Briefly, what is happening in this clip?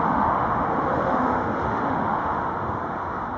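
Boeing 737-800's CFM56-7B turbofan engines at takeoff power, a broad steady jet rush heard from behind as the airliner climbs away.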